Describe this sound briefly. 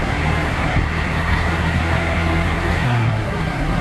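Motorcycle engine running while riding, heard from the rider's seat with road and wind noise.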